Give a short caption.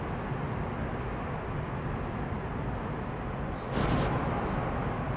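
Fast, muddy river running over rapids: a steady, even rush of water.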